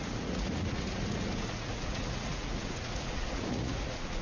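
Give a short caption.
Steady rain falling.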